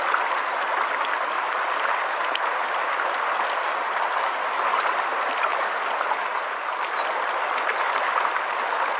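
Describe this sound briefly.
Shallow stream running over rocks in small riffles: a steady rush of water, even throughout, with no deep rumble.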